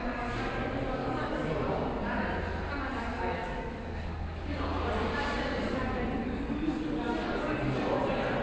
TV tower, floor - empty space
TV tower berlin, empty room 1st floor, temporary artspace, preparations for a press conference.